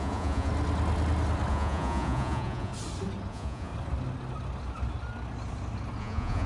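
Concrete mixer trucks' diesel engines running with a steady low rumble. A short air-brake hiss comes about two and a half seconds in.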